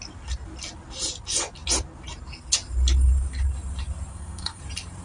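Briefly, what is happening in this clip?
Close-up eating sounds: chewing and sharp lip-smacking clicks, scattered irregularly, as rice and sardines are eaten by hand.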